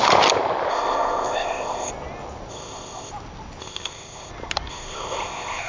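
A shotgun shot fired at close range to finish a wounded dove, right at the start: one sharp blast with quick echoes and a report that fades over a second or two.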